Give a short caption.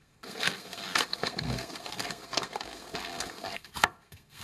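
Chef's knife cutting garlic chives on a wooden cutting board, a few scattered knocks.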